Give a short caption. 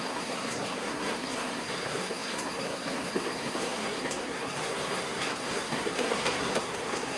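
Train rolling along the rails: a steady running noise with many faint wheel clicks and a steady whine from the wheels.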